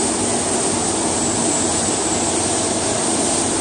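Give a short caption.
Steady mechanical din of a crab-processing line: conveyors and motors running continuously, with a constant high whine.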